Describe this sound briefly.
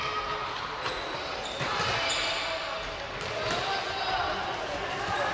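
A handball bouncing on a wooden sports-hall floor, amid many high-pitched shouts and calls from the girls' teams, all echoing in a large hall.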